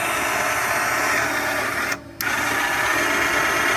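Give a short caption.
Jukebox Five automated floppy disk changer's motorized mechanism running with a steady mechanical whir.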